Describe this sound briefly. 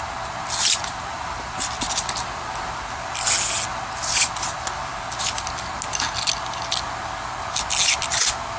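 Plastic Batman action figure being handled and worked: scattered small clicks, scrapes and rustles of its parts.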